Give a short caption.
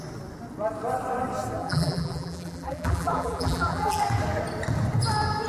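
Basketball bouncing on a hardwood court during play, with players' shoes and movement, in the echo of a large sports hall.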